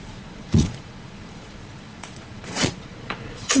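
Plastic paint cups being handled on a work table: one sharp click a little under a second in, then a few fainter clicks and a short scrape as a cup is set down and another picked up.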